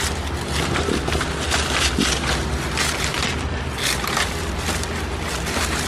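Goats browsing on bramble leaves: irregular crunching, tearing and rustling of leaves and stems as they bite and chew, busiest around the middle.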